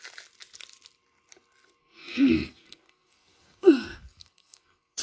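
Plastic snack-bar wrapper crinkling as a rice cereal treat is handled in it, with two short wordless vocal sounds falling in pitch from the person holding it, and a louder rustle near the end.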